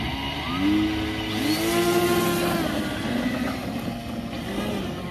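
Small brushless electric motors spinning plastic propellers, a whine that rises in pitch about a second in, holds, falls back near three seconds, then rises and falls briefly again near five seconds as the throttle is worked.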